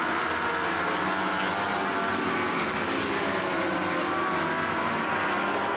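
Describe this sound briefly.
Superbike racing motorcycles passing in a pack, several engines revving at once, their pitch repeatedly falling and rising.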